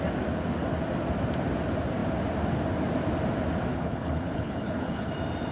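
Steady running noise of a passenger train heard from inside the carriage: a continuous low rumble with a couple of light clicks, and a faint high whine that joins about three and a half seconds in.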